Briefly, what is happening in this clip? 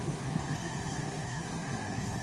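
FMWorld Ruilong rice combine harvester running as it cuts paddy, a steady engine drone.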